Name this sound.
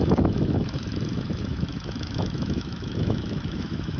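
tractor engine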